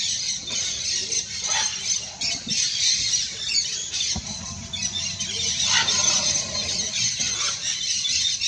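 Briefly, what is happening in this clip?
A crowd of parrots calling at once, red-and-green macaws among them: a dense, high-pitched chatter with louder harsh squawks breaking through now and then.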